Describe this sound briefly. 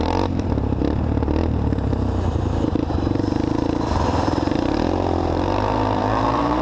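All-terrain vehicle engine heard on board at racing speed, revving up and easing off in repeated swells, with a steady low drone beneath.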